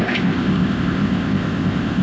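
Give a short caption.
Kubota L3301 tractor's three-cylinder diesel engine running steadily, with a few sharp clanks.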